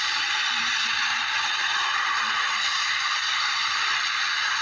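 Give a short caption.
Jet engines of an Airbus A320 airliner at full take-off thrust on its take-off roll: a steady rushing noise with a few faint whining tones in it and hardly any deep rumble.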